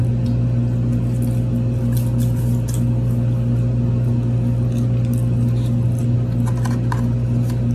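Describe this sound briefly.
A steady low hum.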